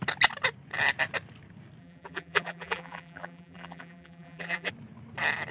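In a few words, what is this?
parakeet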